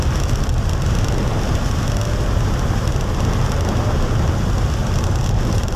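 Heavy rain pouring down: a loud, steady wash of noise with a deep continuous rumble underneath.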